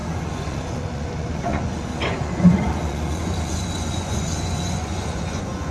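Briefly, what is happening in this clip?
LiuGong 922E crawler excavator's diesel engine running steadily under load as it digs, with a thin steady high hydraulic whine over the low drone. A few brief knocks and scrapes from the bucket working the soil.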